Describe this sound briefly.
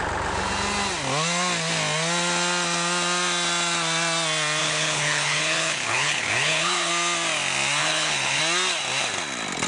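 Massey Ferguson 35 tractor engine idling steadily.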